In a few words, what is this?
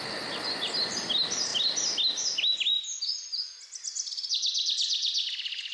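insects, birds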